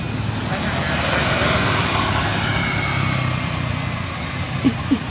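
Motor vehicle engine and road noise running steadily, growing louder around the middle and easing again, as a vehicle passes.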